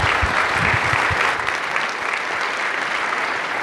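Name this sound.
applause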